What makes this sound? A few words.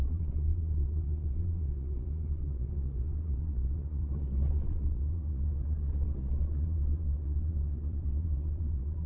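car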